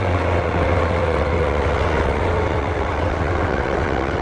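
Motorcycle engine running steadily under way, its pitch sinking slowly.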